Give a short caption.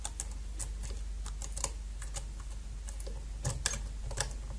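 Steel lock-picking rake working in the keyway of a brass Kale 164 BNE dimple-key cylinder: a faint, quick, irregular run of small metallic clicks as the rake scrapes over the pins to set as many as possible under tension. A low steady hum lies underneath.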